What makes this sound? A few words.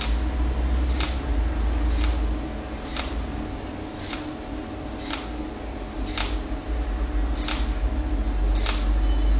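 cold welder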